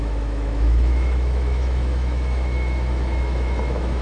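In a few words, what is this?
train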